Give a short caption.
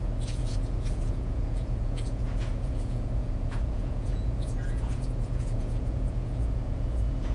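Fork tines pressing and scraping along the crimped edges of pastry dough on parchment paper: light, irregular scratchy clicks over a steady low hum.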